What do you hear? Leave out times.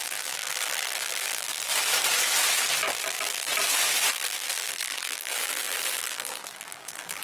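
Thin plastic produce bag crinkling and rustling as bok choy is handled inside it and pulled out.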